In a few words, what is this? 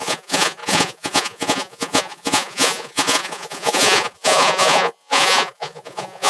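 balloon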